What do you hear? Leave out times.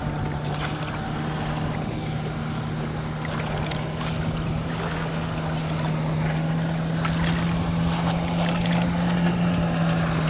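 A small outboard motor running steadily at speed.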